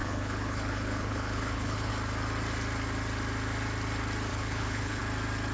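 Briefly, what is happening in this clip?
ATV engine running steadily while the quad is ridden, a constant low drone that hardly changes in pitch or loudness.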